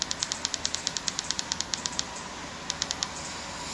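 Fire TV remote's button clicking rapidly, pressed over and over to delete text one character at a time, about ten sharp clicks a second with two short pauses.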